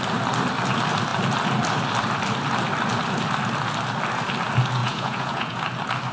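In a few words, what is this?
audience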